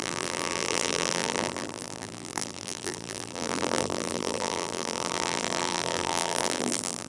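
A motor vehicle passing by, its engine sound swelling twice, over the scratch of a felt-tip pen writing on workbook paper.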